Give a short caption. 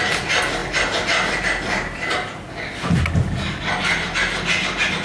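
Metal parts of a rotary hammer.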